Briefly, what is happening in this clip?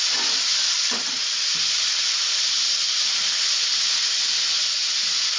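Yakisoba noodles, pork and vegetables sizzling in a hot frying pan just after the sauce goes in, while the sauce's moisture cooks off. A steady hiss, broken by irregular clacks and scrapes of wooden chopsticks tossing the noodles against the pan.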